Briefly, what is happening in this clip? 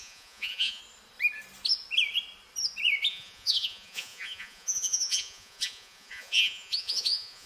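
Birds chirping: many short, high calls, often falling in pitch, following one another in quick, uneven succession.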